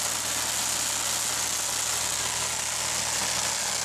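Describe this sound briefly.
Tractor engine running steadily while a tractor-mounted rotary weeder spins through grass and weeds around orchard tree trunks, with a constant high hiss over the engine.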